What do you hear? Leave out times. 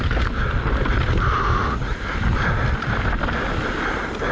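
Wind buffeting the camera microphone with the rumble and rattle of a mountain bike rolling fast down a dirt trail over jumps.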